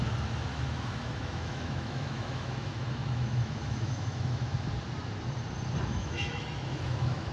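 Steady city street traffic with a low rumble, and a brief horn toot about six and a half seconds in.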